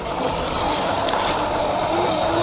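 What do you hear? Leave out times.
Sur-Ron electric dirt bike being ridden: a steady rushing noise from the ride, with a whine that wavers up and down in pitch.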